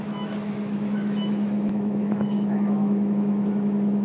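Scania K230UB bus heard from inside the passenger cabin as it draws up at a stop, its diesel engine and drivetrain giving a steady hum that grows slightly louder over the first couple of seconds.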